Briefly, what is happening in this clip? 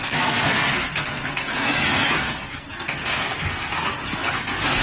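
Plastic wrapping crinkling and rustling as it is stripped off a rolled rug and bunched up, in several loud swells.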